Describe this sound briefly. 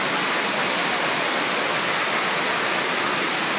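Steady, unbroken rush of water pumped in a thick sheet up the slope of a wave rider, a standing-wave surf ride.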